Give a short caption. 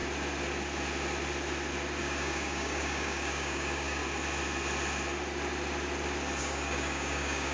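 Tata Hitachi EX70 excavator's diesel engine running steadily as the machine crawls down off a lorry bed.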